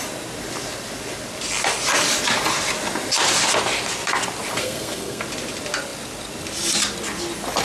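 Pages of a paper instruction booklet being turned by hand: several short paper rustles and flicks, the sharpest about three and a half seconds in.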